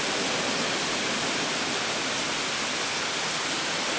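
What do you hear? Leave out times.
Heavy summer rain falling in a steady downpour, an even hiss.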